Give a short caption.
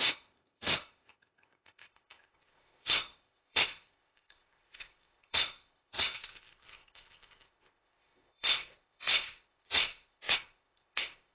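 Hammer blows on a hand-held hot chisel of Atlantic 33 (Flutagon) tool steel, cutting into a red-hot steel bar on an anvil.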